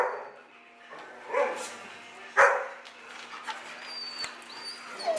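Dogs barking in play: sharp barks right at the start, about one and a half seconds in and again just after two and a half seconds, then a softer bark near the end.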